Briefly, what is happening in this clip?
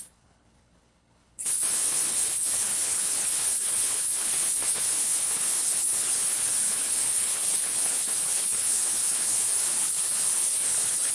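Electric welding arc hissing and crackling steadily as a long bead is run on the steel propane tank.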